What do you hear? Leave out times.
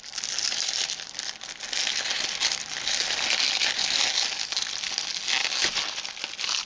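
Plastic wrapper on a package of Peeps marshmallow chicks crinkling and tearing as it is worked open by hand: a continuous run of crackles with small sharp clicks.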